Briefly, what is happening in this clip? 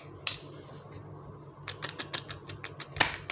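Plastic fidget toys being handled, giving sharp clicks and taps.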